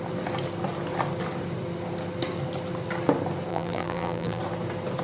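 Metal spoon stirring homemade liquid laundry soap in a plastic bowl: quiet swishing with a few faint, scattered clicks of the spoon against the bowl, over a faint steady hum.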